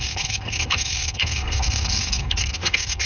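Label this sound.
spray paint can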